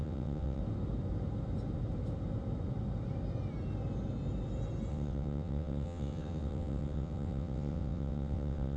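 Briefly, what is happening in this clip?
Airbus A320neo jet engines and airflow heard from a cabin seat over the wing during climb after takeoff: a steady, even rumbling noise with a constant tone running through it.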